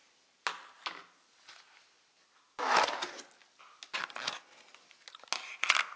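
Thin plastic takeout containers and lids being pried open and handled: a run of short crackles and clicks, the loudest cluster about two and a half seconds in.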